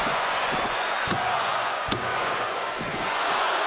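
Steady noise of a large arena crowd, with two sharp thuds a little under a second apart near the middle.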